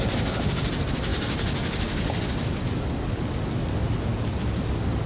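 Spice shaker bottle shaken over a rack of ribs, the dry rub rattling out in quick, even, hissy pulses that stop about two and a half seconds in.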